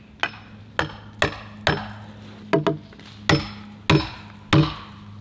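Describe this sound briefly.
A felling wedge being hammered into a chainsaw cut in a white oak log to keep the saw bar from getting pinched.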